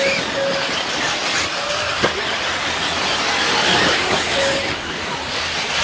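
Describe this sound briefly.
Electric 1/8-scale RC buggies racing on a dirt track.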